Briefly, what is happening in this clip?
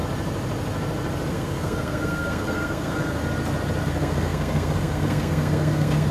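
Beko front-loading washing machine speeding up its drum for a spin.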